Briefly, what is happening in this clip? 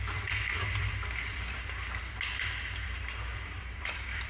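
Ice hockey play: skate blades scraping and carving on the ice, with several sharp clacks of sticks striking the puck, over a steady low hum.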